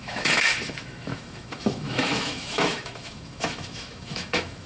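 Wooden cabinet panels being handled as a side panel is pressed into the face frame's glued slot. There are two sharp clacks about half a second in, then a short scrape and a few light taps.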